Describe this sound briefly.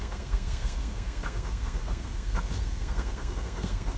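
Pilot Custom 823 fountain pen with a medium nib writing on 90 gsm Rhodia paper: soft nib scratching with scattered light ticks as strokes start and lift, over a steady low hum.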